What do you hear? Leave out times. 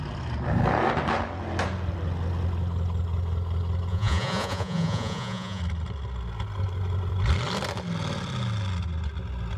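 Audi RS6 Avant's twin-turbo V8 revved repeatedly while standing, the pitch climbing and falling with each blip and sharp cracks and pops from the exhaust between revs.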